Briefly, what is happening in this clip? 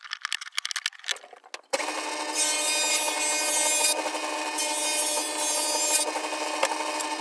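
Wooden strips clattering as they are handled on a workbench.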